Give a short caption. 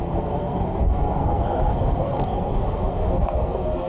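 Hi-rail pickup truck running along the railroad track: a steady engine and rolling noise from the truck on the rails.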